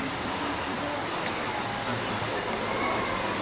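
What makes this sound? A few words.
ambience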